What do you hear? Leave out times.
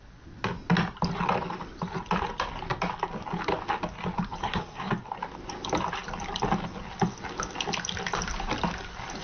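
A metal spoon stirs water in a plastic bowl, with many light clicks against the sides, as salt is dissolved to make a brine.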